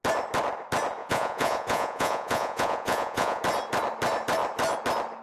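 IWI Masada 9mm semi-automatic pistol fired in rapid, steady succession, about four shots a second for around five seconds, with some twenty sharp reports.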